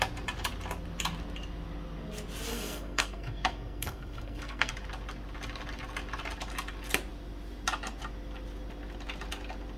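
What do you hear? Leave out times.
Small screwdriver working screws out of the metal shield on an Amiga 500 Plus motherboard: irregular light clicks, ticks and taps of the driver and screws against metal and the table, over a faint low hum.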